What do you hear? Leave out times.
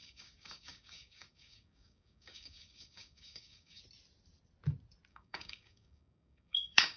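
Hands rubbing lotion into bare skin in quick, repeated strokes, in two runs.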